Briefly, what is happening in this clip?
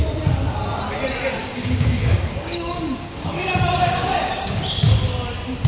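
Basketball game in a large echoing gym: a ball bouncing repeatedly on the wooden court amid players' shouts and calls.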